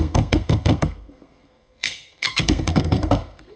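A fast run of sharp clicks and taps, about eight to ten a second, stopping after about a second and a half. After a short gap there is one louder click, then a second run that fades out.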